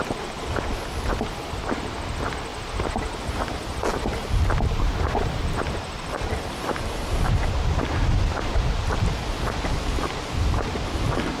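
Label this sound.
footsteps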